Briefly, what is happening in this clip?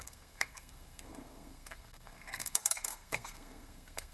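Small precision screwdriver clicking and scraping against the screws and plastic housing of a small nightlight being unscrewed. It makes scattered light ticks.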